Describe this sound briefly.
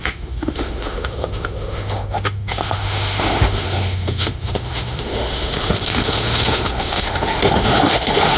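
Cardboard shipping box being cut and torn open by hand.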